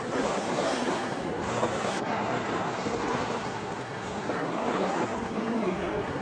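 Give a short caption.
Wind buffeting the microphone over the steady rush of sea water along a moving boat.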